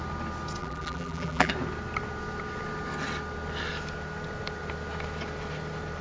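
A kitten's paws tapping and patting at a computer monitor screen: a few light taps, the sharpest about one and a half seconds in, and brief rustling of movement a little later, over a steady electrical hum.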